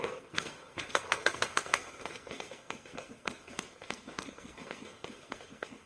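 Paintball markers firing: a quick string of about seven shots about a second in, then scattered fainter shots.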